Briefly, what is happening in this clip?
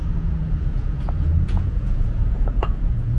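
Street traffic ambience: cars running past on the road beside the sidewalk, a steady low rumble with a few brief clicks and knocks.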